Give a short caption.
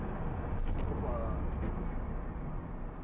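Steady engine and road rumble heard from inside a moving car through a dashcam's microphone, with a few short sharp knocks.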